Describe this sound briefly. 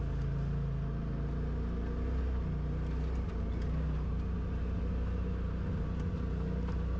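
Polaris RZR Pro XP side-by-side's engine running as it drives, its revs rising and falling several times with a steady low rumble.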